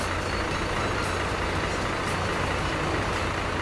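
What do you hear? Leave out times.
Steady city road traffic, with a low engine hum running throughout.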